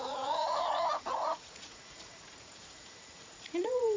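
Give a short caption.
Hens in a chicken run calling.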